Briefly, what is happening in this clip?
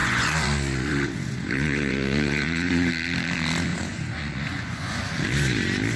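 Dirt bike engines revving up and down over and over, their pitch rising and falling as the bikes go around the track and over the jumps.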